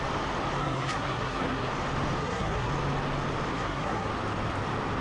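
Steady low mechanical hum with a constant low drone under it, like engine or machinery noise. A faint click comes about a second in.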